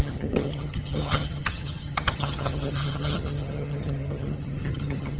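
A sheet of paper being folded and creased by hand against a cutting mat: faint rustles and scrapes of paper under the fingers, with a sharp tap right at the start, over a steady low hum.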